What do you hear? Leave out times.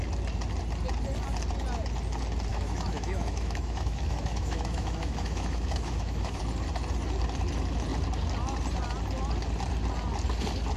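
Busy street ambience: people talking nearby over a steady low rumble, with frequent small clicks and taps.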